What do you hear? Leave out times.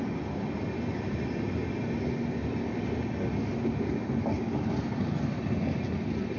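Electric-hauled passenger train with LHB coaches running past close by: a continuous loud rumble of steel wheels on rail with clickety-clack over the joints and some wheel squeal.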